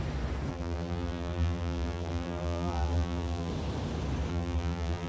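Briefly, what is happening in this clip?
Steady rush of flowing water from a stream or channel, an even, unbroken noise that stays constant throughout.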